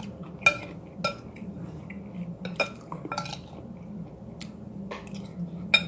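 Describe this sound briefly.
Metal eating utensil clinking and tapping against a dish while vegetables are scooped up: a dozen or so sharp, short clinks spread unevenly.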